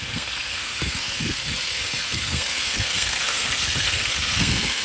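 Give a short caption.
Chicken wings deep-frying in a large steel pan of oil, a steady sizzle.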